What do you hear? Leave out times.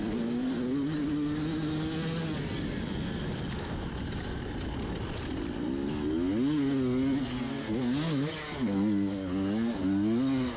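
Two-stroke enduro motorcycle engine revving up and down in quick bursts as it is ridden over a race track.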